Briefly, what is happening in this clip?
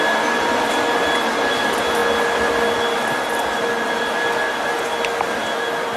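Steady hum of a London Underground train standing at a platform: an even mechanical drone with a few thin, steady whining tones held over it.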